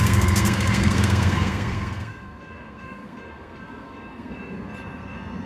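BNSF GE Evolution Series (GEVO) diesel locomotives passing close by: a loud, deep engine rumble with rapid wheel clatter on the rails. It drops away abruptly a little over two seconds in, leaving a much quieter background with faint steady high tones.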